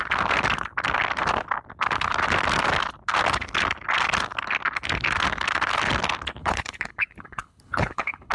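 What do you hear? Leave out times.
Wind and road noise of a moving car, rushing and crackling on a phone's microphone held at the open side window; rough and uneven.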